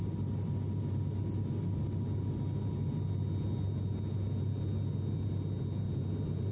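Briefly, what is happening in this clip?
Steady engine drone of a passenger airliner heard inside the cabin: an even low rumble with a faint steady whine above it, unchanging throughout.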